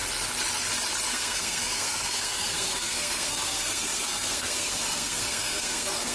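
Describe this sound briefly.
Steady, even hiss from a pot of tomato-onion masala gravy cooking over a gas stove burner.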